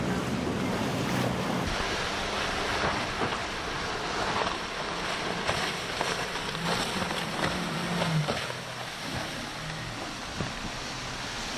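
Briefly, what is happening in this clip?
Boat engines droning as powerboats run past, coming and going, over the wash of waves and wake and steady wind noise on the microphone.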